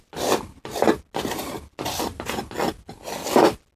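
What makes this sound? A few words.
palette knife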